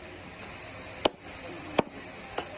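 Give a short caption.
Butcher's cleaver chopping buffalo meat on a round wooden chopping block.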